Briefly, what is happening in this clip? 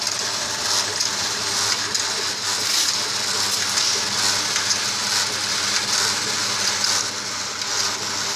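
Round dough divider running.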